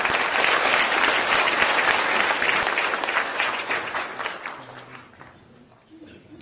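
Audience applauding, a dense patter of many hands clapping that dies away after about five seconds.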